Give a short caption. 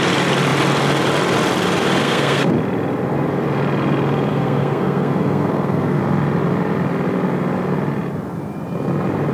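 Jackhammering at a construction site: a dense, steady hammering racket over a low steady drone.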